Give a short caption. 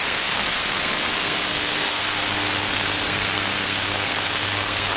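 Static from a FlexRadio FLEX-3000 software-defined receiver tuned through the 22-metre shortwave band between stations: a steady hiss of band noise with a few faint whistling tones.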